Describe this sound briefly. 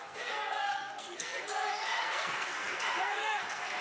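Basketball bounces on a hardwood gym floor during live play, mixed with players' and spectators' voices calling out across the gym.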